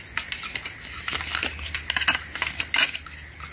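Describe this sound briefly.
Plastic sunglasses frames clicking and knocking against each other as they are handled.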